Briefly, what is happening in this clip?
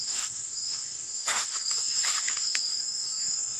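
Insects chirring steadily in a high, continuous tone, with a pulsing trill just below it. Irregular short crunches of footsteps on dry, trampled banana leaves come through them.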